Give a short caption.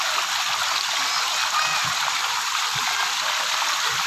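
Steady, unbroken rush of falling and splashing water from the pool's play fountains, with faint distant voices calling.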